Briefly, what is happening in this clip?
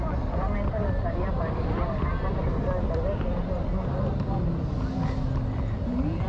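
Busy street-market ambience: several people talking at once close by, over a steady low rumble of traffic.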